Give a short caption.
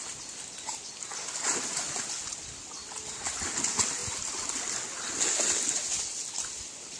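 Dog splashing and wading through a shallow stream: intermittent sloshes and splashes of water.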